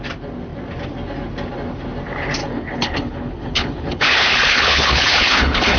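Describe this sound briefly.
An artillery shell being handled and loaded into a gun: several sharp metallic clicks and knocks as the round is taken from its rack.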